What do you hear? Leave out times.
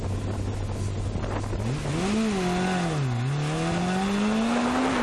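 Fiat 850 Spyder's rear-mounted four-cylinder engine being driven hard through an autocross course, heard from the open cockpit with heavy wind on the microphone.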